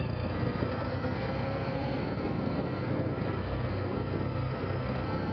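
Motorcycle engine running steadily at low speed, with road noise over cobblestones.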